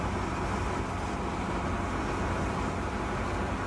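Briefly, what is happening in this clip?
Boat engine running steadily: a low hum under a constant hiss.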